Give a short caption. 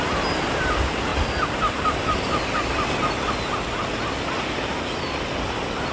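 Steady wash of small sea waves on a rocky shore.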